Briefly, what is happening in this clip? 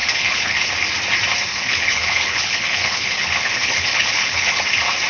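Fish frying in hot oil in a wok, a steady sizzle.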